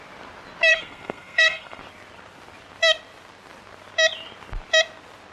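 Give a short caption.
Ivory-billed woodpecker calling.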